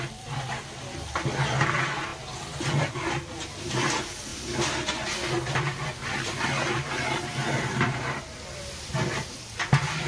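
Oil sizzling in a large aluminium cooking pot as whole dried red chillies and ground spices fry in it, with a metal spatula repeatedly scraping and stirring against the pot.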